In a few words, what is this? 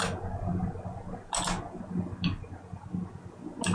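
computer mouse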